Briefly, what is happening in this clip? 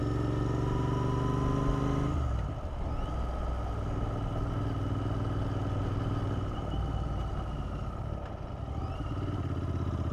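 Royal Enfield Interceptor 650's parallel-twin engine running under way at steady cruising revs.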